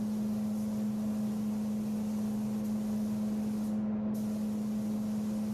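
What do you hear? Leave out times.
Spray booth fan running with a loud, steady hum, under the hiss of a spray gun laying silver metallic base coat.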